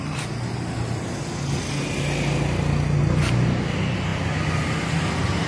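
A motor vehicle engine running with a steady low hum that gets louder toward the middle.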